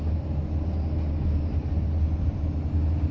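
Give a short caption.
Scania L94UB single-deck bus's rear-mounted five-cylinder diesel engine working hard at a steady pitch, heard from inside the passenger saloon: a deep, loud drone with a steady whine over it and road noise.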